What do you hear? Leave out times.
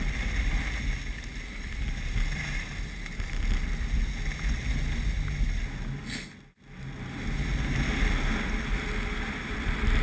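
Wind rushing and buffeting on the microphone of a camera carried by a skier moving downhill, with the hiss of skis sliding over packed snow.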